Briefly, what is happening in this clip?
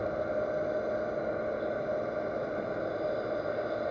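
Metal lathe running steadily, spinning a 4140 steel shaft while emery cloth is held against it to sand the bearing seat to final size: a constant machine tone with a continuous scraping hiss of abrasive on steel.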